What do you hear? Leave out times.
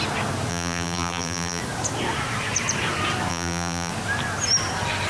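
Wild birds chirping in rural surroundings.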